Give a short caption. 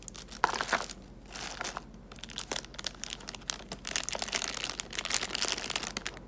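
Clear plastic packaging bags crinkling and rustling as they are handled, in irregular stretches, with scattered sharp clicks.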